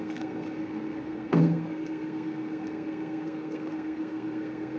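A single hard knock about one and a half seconds in, over a steady low hum.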